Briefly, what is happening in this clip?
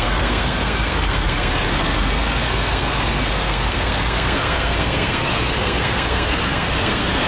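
Floodwater churning and rushing in a steady noisy wash, with a low rumble underneath.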